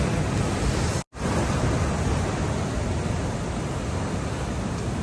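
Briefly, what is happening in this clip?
Large king-tide waves surging and breaking against a concrete seawall, a continuous rushing wash that swells as each wave crashes, with wind buffeting the microphone.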